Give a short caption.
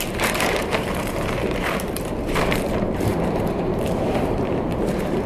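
Thin plastic shopping bag rustling as clothes are handled and stuffed into it, in uneven, continual rustles.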